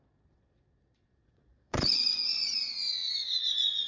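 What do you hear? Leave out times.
A 35-shot High Rise XL consumer fireworks cake firing.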